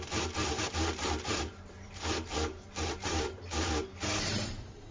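Sewing machine stitching slowly through thin fabric in two short runs of rapid rasping strokes with a low motor hum. It stops a little after four seconds in.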